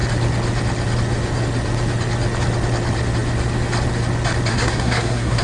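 Low steady electrical hum and hiss of a quiet field recording. A short patch of faint crackling comes about four to five and a half seconds in.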